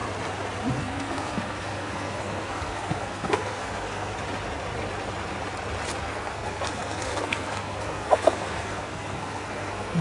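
Steady water hiss with a few small sharp splashes as a hooked mirror carp swirls at the surface close in.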